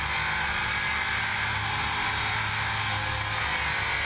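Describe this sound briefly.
Vehicle running, heard from a camera mounted down by its wheel: a loud steady rush of wind and road noise with the engine under it, its pitch slowly rising and falling, and occasional brief knocks.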